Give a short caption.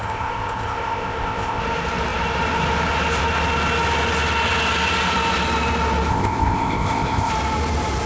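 Freight train led by two GE diesel locomotives (an ES44C4 and an AC44C6M) approaching and passing beneath.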